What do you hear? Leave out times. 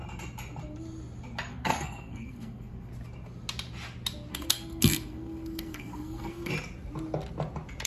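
Scattered metallic clicks and clinks of a small hand ratchet and bolts as round steel cover plates are fastened to the side of a 6.7L Cummins engine block.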